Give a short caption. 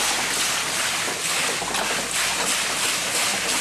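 Steady rush of pumped water driving a water-powered sawmill replica, mixed with the wooden frame and saw blade working down into a log.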